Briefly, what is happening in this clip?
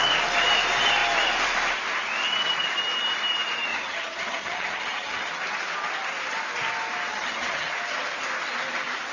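Concert audience applauding steadily.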